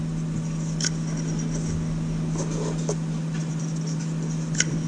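Gears of an airsoft V2 gearbox (SHS 13:1 set) spun by hand inside the closed shell, running freely with faint whirring and a couple of sharp clicks, a sign that the gears are shimmed right. A steady low hum runs underneath.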